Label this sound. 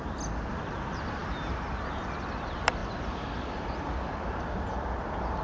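jet engine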